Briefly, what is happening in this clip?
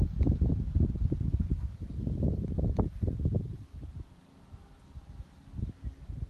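Wind buffeting a phone's microphone outdoors.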